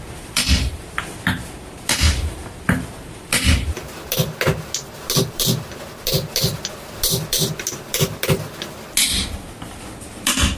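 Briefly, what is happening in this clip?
Hand hammer working a lathe spindle bearing.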